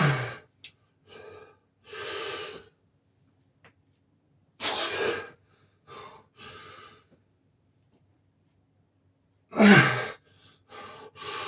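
A man breathing hard through a set of heavy barbell squats. There are three loud, forceful exhales about five seconds apart, the first and last voiced and falling in pitch, each followed by a couple of quicker breaths.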